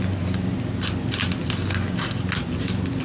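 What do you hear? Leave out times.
A sheet of paper being folded, creased and tucked by hand.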